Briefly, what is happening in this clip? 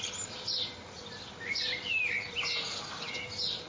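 Small garden songbirds chirping and twittering.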